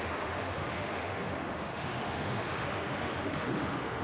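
Steady, even din of an ice hockey game in a rink: skates on the ice and general arena noise blending into a constant rumble, with a few faint clicks.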